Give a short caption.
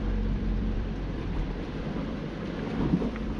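4x4 driving slowly up a wet gravel trail: the engine runs with a steady low rumble over tyre and wind noise on the hood-mounted microphone.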